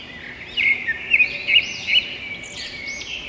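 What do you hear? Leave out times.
Birdsong.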